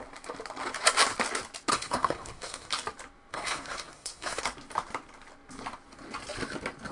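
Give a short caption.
Plastic wrapping and foil trading-card pack wrappers crinkling and rustling in irregular bursts as a new box of cards is opened and its packs are handled.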